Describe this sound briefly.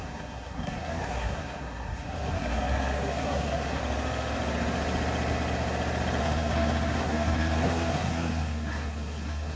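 Chevrolet Tahoe's V8 being power-braked in gear.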